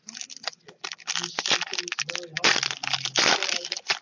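Foil wrapper of a trading card pack crinkling and tearing as it is opened by hand: a dense run of sharp crackles, loudest about three seconds in.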